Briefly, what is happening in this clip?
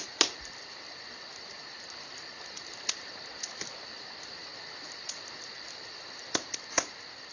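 A high, steady chirring like crickets.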